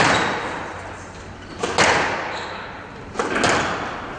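Squash rally: the ball is struck hard three times, about every one and a half to two seconds, each shot a quick double knock that rings out in the court.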